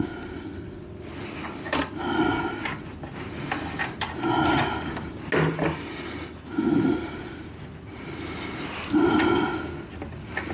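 A man's slow, even breathing close to the microphone, a soft breath about every two and a half seconds, while he fits bolts and nuts by hand on a snowblower's handle. Light clicks and taps of the metal hardware come between the breaths, the sharpest a little past halfway.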